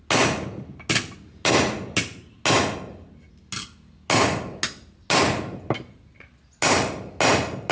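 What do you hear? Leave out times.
Hammer striking a steel knife blade laid flat on a wooden stump.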